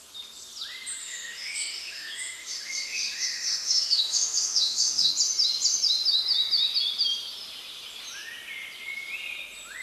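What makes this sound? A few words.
red-breasted flycatcher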